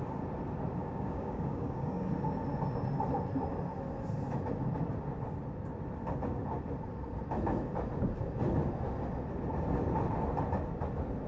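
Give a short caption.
Fukuoka City Subway 2000 series train with Hitachi GTO-VVVF traction, heard from inside the car while running: steady wheel and running noise with a few held whining tones and occasional clicks of the wheels over the rails.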